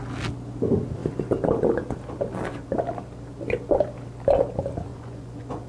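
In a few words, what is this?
gulping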